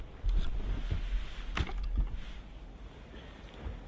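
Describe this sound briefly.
Boots crunching through snow with a few sharp clicks and snaps, over wind rumbling on the microphone.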